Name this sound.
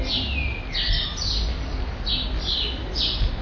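bird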